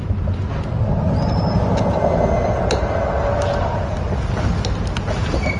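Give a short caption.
Small hand screwdriver turning the two screws that hold a green wiring connector in a room-pressure sensor's wall plate, loosening them to free the connector. It makes a steady scraping rasp in two stretches with a short break between, marked by a few sharp clicks.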